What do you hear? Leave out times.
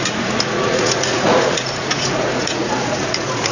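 Hotteok frying in oil on a flat steel griddle: a steady sizzle with frequent sharp crackling pops, over a steady low hum.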